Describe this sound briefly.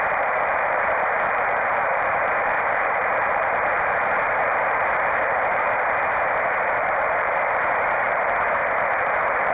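Electric motor and propeller of a mini Popwing flying wing in flight, with wind rush, heard through the Foxeer Arrow camera's onboard microphone over the analog video link: a steady, narrow-band hissing rush that does not change.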